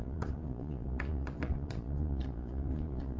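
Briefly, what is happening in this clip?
Irregular small sharp clicks and taps of a Redmi 9T's plastic back cover and frame being handled and worked apart by hand, over a low steady hum.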